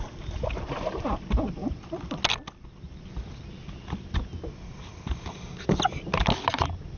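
A hooked bass being reeled in and swung aboard a bass boat: rustling and knocks on the deck, with one sharp loud knock a little under two and a half seconds in and a cluster of loud thumps around five and a half to six and a half seconds in as the fish is landed and handled.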